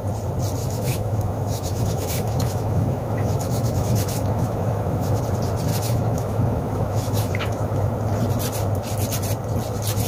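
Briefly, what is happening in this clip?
Kitchen knife slicing raw beef thinly on a wooden chopping board.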